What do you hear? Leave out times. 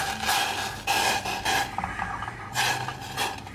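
Wooden spatula scraping and stirring around a stainless steel saucepan of hot sugar syrup for caramel.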